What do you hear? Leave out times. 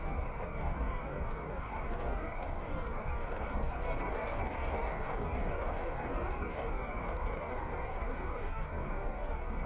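Freight train cars rolling past close by: a loud, steady rumble of steel wheels on the rails.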